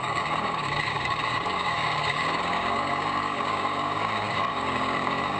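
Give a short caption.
Yamaha YFZ450 sport quad's single-cylinder four-stroke engine under riding load, revving up and falling back again and again as the throttle is worked. It is heard close up from a camera on the quad's front end.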